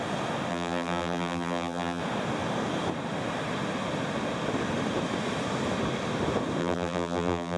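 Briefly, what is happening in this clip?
Pacific Ocean surf breaking and washing up a sand beach, a steady rushing noise, with strong wind blowing over the microphone.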